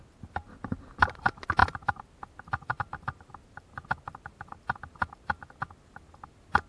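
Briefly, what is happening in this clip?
Footsteps on a narrow wooden plank boardwalk, the loose boards knocking and clattering underfoot in an irregular walking rhythm.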